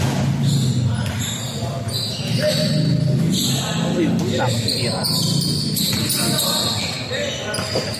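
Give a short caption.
Basketball bouncing repeatedly on the court floor during a pickup game, the thuds ringing in a large hall, with players' voices throughout.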